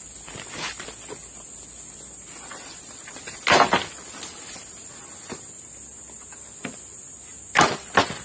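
Two long wooden poles dropped one after the other onto the forest floor, each landing with a sharp wooden knock and a smaller bounce, about four seconds apart. Under them a steady high insect buzz and light footsteps on leaf litter.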